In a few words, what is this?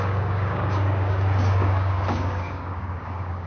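motor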